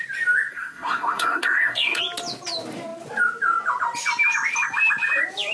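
White-rumped shama singing: whistled phrases mixed with sharp clicking notes, then a fast run of repeated notes in the second half that ends in a rising whistle.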